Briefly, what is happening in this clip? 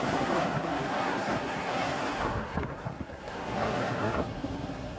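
Wind buffeting the microphone over rushing water and surf while the jet ski rides through the waves.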